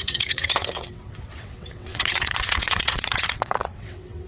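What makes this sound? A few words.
spray can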